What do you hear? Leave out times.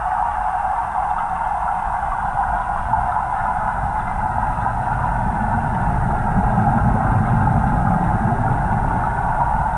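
Steady underwater noise inside a large aquarium tank.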